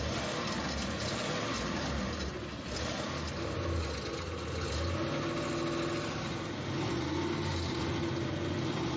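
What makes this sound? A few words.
car engine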